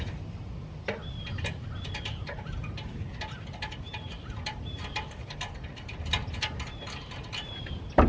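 Hand tools clicking and clinking irregularly on metal deep in a car's engine bay as parts are bolted back on, with one heavier thump near the end. A bird's short falling chirp repeats in the background over a steady low rumble.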